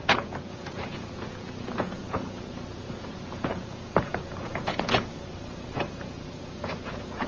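Scattered, irregular sharp clicks and taps over a steady background hiss, with a cluster of louder ones about four and a half seconds in.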